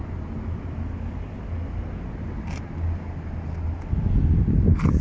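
Low outdoor rumble with handling noise on the microphone, growing louder in the last second, and a faint click about two and a half seconds in.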